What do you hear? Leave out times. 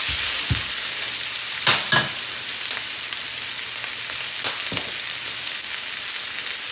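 Diced onions, yellow peppers and garlic sizzling in a nonstick skillet.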